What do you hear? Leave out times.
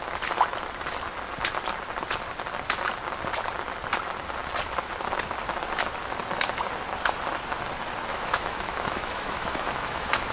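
Rain falling, a steady dense patter of many sharp drop hits.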